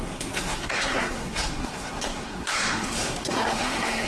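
A few short clicks and knocks with a brief rustle, from hands working on a motorcycle's handlebar controls.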